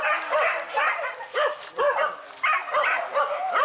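A pack of hunting dogs barking and yelping excitedly, several voices overlapping in quick succession.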